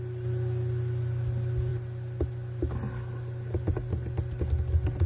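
Computer keyboard typing: a few separate key clicks about two seconds in, then a quick run of taps near the end, over a steady low hum.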